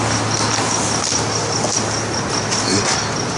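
Crickets chirping at night: a steady run of short, evenly repeated high chirps, with a few brief clicks.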